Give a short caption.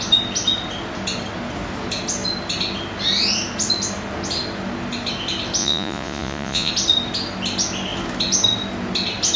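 European goldfinches at the nest making many short, thin, high chirps and squeaks, the begging and feeding calls of a parent with five-day-old chicks.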